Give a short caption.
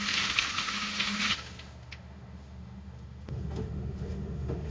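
Popcorn rattling and tumbling against the sides of a stainless steel kettle as it is stirred, over a steady hum.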